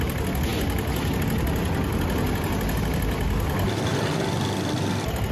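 Steady street noise of traffic running and idling close by, a continuous low rumble with a general hiss over it. The deepest rumble drops away for a moment about three and a half seconds in.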